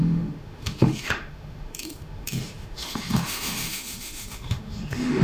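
Stainless-steel multi-placer tip of a diamond-painting pen scraping and clicking against small resin drills as it scoops them up and presses them onto the canvas: a couple of light clicks about half a second in, then short scrapes and a longer stretch of soft rubbing and rattling.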